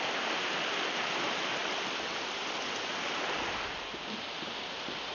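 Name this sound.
creek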